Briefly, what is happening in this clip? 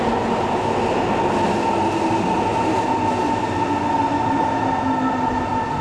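Tokyo Metro 03 series subway train braking into an underground station: wheels rumbling on the rails under a whine from its motor equipment, with one tone slowly falling in pitch as the train slows.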